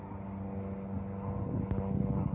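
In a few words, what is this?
airplane engine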